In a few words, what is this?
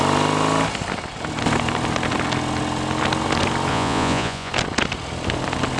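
motorcycle engine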